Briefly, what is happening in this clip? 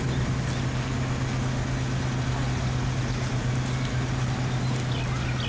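A steady low mechanical hum of running machinery, holding even throughout.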